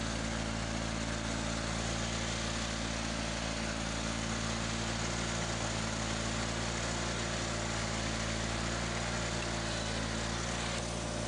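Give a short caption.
John Deere 318 garden tractor's two-cylinder Onan engine running steadily, driving a front-mounted snowblower.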